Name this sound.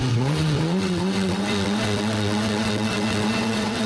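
car engine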